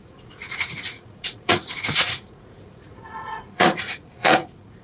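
Knife cutting milkfish on a wooden log chopping block: a couple of rasping scraping strokes, then a series of sharp knocks as the blade chops through and strikes the wood, the loudest near the end.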